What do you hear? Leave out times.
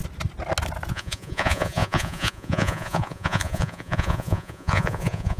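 Hand Torx screwdriver backing screws out of a cordless circular saw's plastic housing: irregular small clicks, ticks and scrapes of the driver and screws against plastic.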